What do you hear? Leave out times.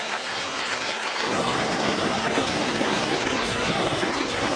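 Steady rushing hiss of airflow over an outside-mounted action camera on an open ultralight in flight.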